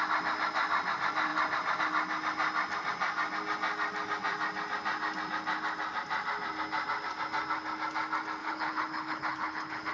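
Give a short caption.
Model train running on the layout: the small electric motor of a Rio Grande model steam locomotive humming while its wheels and the freight cars' wheels rattle steadily over the track.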